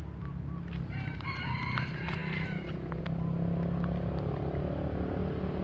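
A rooster crows once, starting about a second in and lasting about two seconds, over a steady low engine hum that grows louder in the second half.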